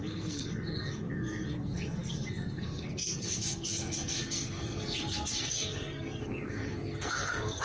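Birds chirping in short, quick calls over a faint steady background hum, starting about three seconds in and growing louder near the end.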